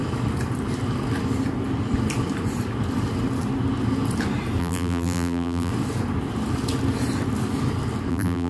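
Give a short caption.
Someone eating rice by hand: chewing and small clicks of fingers and food against the plate, over a steady low hum.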